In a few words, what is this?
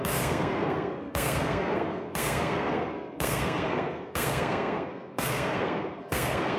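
rifle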